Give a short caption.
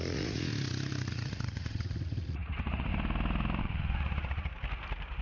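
Honda CRF dirt bike's single-cylinder four-stroke engine revving hard and dropping back again and again, with rising surges in pitch. The rider is blipping the throttle to pop the front wheel up into a wheelie.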